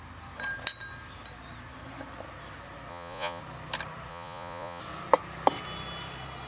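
Chopped vegetables being dropped into an aluminium saucepan and the pan being handled: about half a dozen sharp clinks against the metal, the loudest about half a second in, some with a brief ring.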